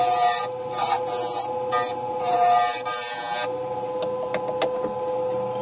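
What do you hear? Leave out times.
Wood lathe running with a steady motor whine while turning tools cut the spinning bubinga-and-ash segmented blank in irregular short bursts of scraping, hissing cutting noise.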